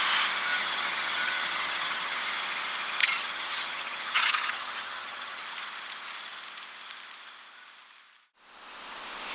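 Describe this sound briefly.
Campfire-side night ambience.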